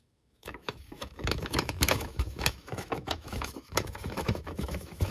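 A folded paper pamphlet being unfolded and handled: irregular rustling and crinkling with many small crackles, starting after a brief silence.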